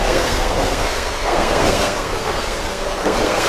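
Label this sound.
rushing noise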